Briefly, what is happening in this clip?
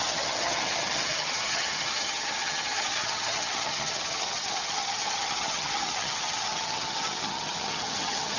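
Postwar O-gauge tinplate toy trains running on three-rail track: a steady whir of the electric motors with the running noise of metal wheels on the rails.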